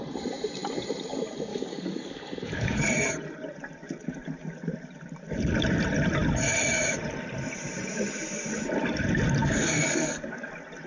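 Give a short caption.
Scuba diver's breathing heard underwater.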